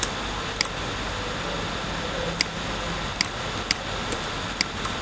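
Computer mouse clicking: about nine sharp, short clicks at irregular intervals, over a steady background hiss.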